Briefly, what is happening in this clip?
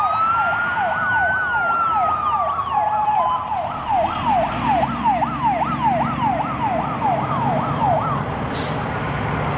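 Sirens of several fire engines sounding together as a convoy goes by.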